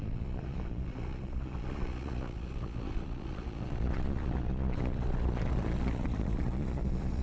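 Strong wind buffeting a phone microphone on a moving ship's deck, over the rush of sea water along the hull. The noise starts a moment in and grows louder about halfway through.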